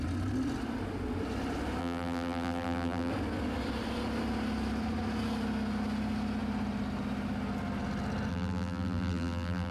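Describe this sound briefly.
ZIL-131 6x6 truck's engine running as the truck drives over rough ground.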